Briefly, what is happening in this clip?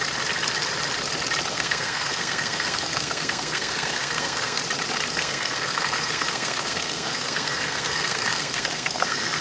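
Small milling machine running steadily, its spindle turning a small cutter that is machining the clamped metal workpiece, with a constant motor hum and whine.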